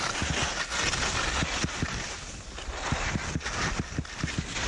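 Skis running downhill over uneven snow: a steady rush of wind across a helmet-mounted GoPro microphone, broken by quick irregular thuds, several a second, as the skis knock and scrape over the bumps.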